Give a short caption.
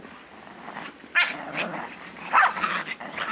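Poodles barking during rough play.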